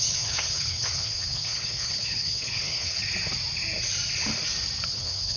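A steady, high-pitched chorus of insects trilling without a break, with a few faint softer sounds underneath.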